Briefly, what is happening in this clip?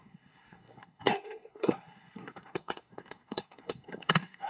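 Metal camp cookware clinking and knocking: a spoon stirring and tapping in a metal pot, with pots and lids knocked together, some strikes ringing briefly.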